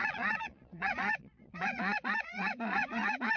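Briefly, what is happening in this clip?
Goose honks and clucks, many short calls in quick strings broken by brief pauses, several overlapping, loud and close.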